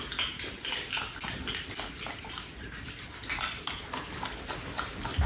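Fingers rubbing and kneading through damp hair on the scalp in a head massage: a faint, irregular crackle of many small clicks and rustles. There is a soft thump near the end.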